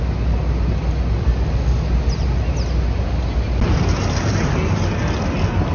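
Busy city street ambience: a steady low traffic rumble, with two brief high falling chirps a little under two and a half seconds in.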